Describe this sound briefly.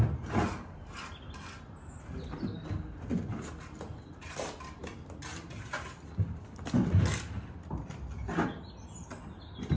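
Steel brick trowel working on bricks and mortar, tapping bricks down and scraping off mortar in a string of irregular sharp taps and scrapes.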